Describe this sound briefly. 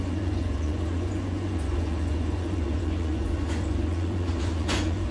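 Aquarium filter running: a steady low hum.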